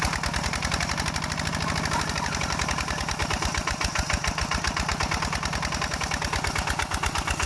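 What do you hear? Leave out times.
Heavy machine's engine running continuously, with a steady low firing rhythm.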